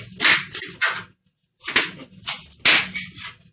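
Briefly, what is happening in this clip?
Kitchen knife cutting carrot into strips on a plastic cutting board. The blade knocks sharply and unevenly against the board in clusters, with short pauses between them.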